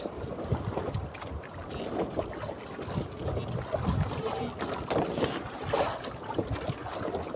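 Sea water slapping and sloshing against the hull of a small fishing bangka as it rocks in the swell, in irregular low thuds and splashes, with wind buffeting the microphone.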